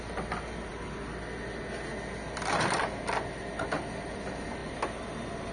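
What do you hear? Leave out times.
Scattered clicks and knocks, as of the plastic casing and parts of an HP Officejet 7612 inkjet printer being handled, over a steady hum.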